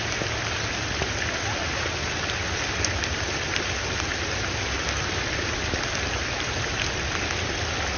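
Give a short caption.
Steady, light pattering rain, with faint ticks of single drops here and there.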